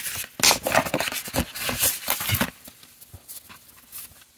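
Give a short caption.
Plastic packaging and bubble wrap crinkling and rustling as they are handled and packed, in irregular bursts with a couple of sharp cracks.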